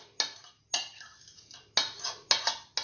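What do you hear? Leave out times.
A spoon scraping and knocking against a bowl, about a dozen sharp clatters in quick succession, as cream is scooped out onto cut fruit.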